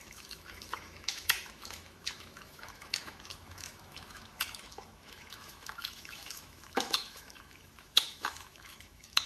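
Mouth sounds of someone eating fried chicken wings with hot sauce: irregular, scattered short smacks and clicks while chewing and picking meat off the bone, the loudest about 7 and 8 seconds in.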